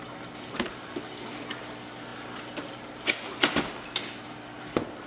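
Cardboard box being handled and its lid lifted open: a string of sharp knocks and scrapes of cardboard, several in quick succession from about three seconds in, over a steady low hum.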